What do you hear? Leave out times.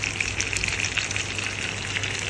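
Cheese-topped beef steaks sizzling steadily in a pan on a gas hob, with fine crackles from the fat and juices, over a low steady hum.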